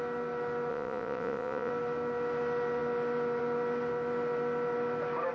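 Steady, even-pitched hum of a ship's machinery on board the vessel, holding one drone with overtones throughout. A voice starts near the end.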